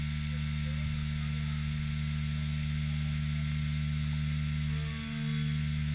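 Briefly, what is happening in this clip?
Haas VF-3SS CNC vertical mill milling an aluminum rail: the spindle and cutter run with a steady low hum under the hiss of flood coolant.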